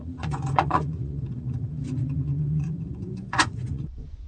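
Bench vise being worked by its sliding T-bar handle: sharp metal clinks as the bar slides and knocks against its end stops, with the loudest strikes about a second in and near the end, over a steady low hum.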